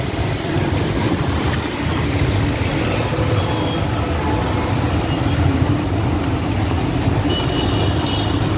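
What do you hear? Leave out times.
Heavy rain falling steadily, with cars passing on a wet road.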